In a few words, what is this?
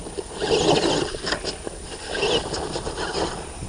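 RC car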